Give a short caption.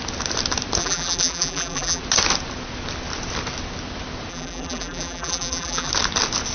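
White plastic mailing bag crinkling and rustling as it is pulled and twisted by hand in an effort to tear it open; the bag is strong and resists. Several sharper crackles stand out.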